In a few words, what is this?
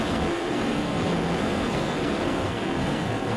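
model airplane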